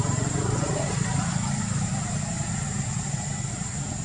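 Steady low hum of an idling engine, with a thin steady high tone above it.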